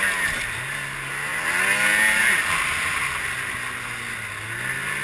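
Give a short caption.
Two-stroke twin engine of a 2007 Ski-Doo MXZ 600 XRS snowmobile under way, revving up and easing off again and again as the throttle is worked, over the steady hiss of the track and snow.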